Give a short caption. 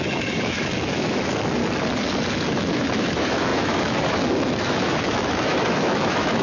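Ural motorcycle's flat-twin engine running steadily on the move, largely buried under loud, steady wind rush on the microphone.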